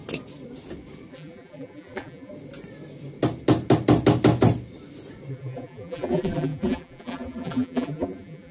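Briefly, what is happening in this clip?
Small nails being tapped into thin plywood over a wooden frame, struck with a pair of pliers used as a hammer.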